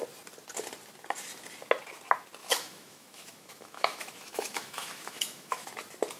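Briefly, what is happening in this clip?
Stiff Stark origami paper crackling and crinkling under the fingers as the pleats of a box-pleated model are pressed and collapsed.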